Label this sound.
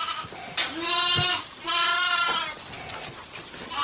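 lamb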